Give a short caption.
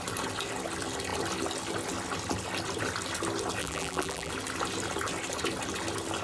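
Mother of Pearl bath bomb fizzing as it dissolves in bathwater: a steady crackling hiss of bubbles.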